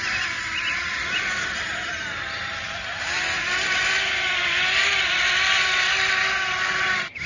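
Small electric motor of a toy vehicle whirring with a steady whine, getting louder and rougher about three seconds in, then cutting off suddenly near the end.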